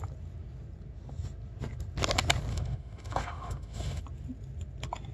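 A dog's mouth close to the microphone, chewing and crunching: a few scattered short crunches over a low rumble.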